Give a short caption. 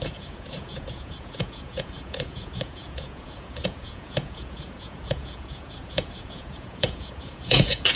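Scalpel blade sawing back and forth on a plastic lug inside a model locomotive's body shell.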